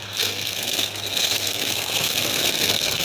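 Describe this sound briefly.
Thin clear plastic bag crinkling and rustling continuously as plastic aquarium flowers are pushed into it and handled.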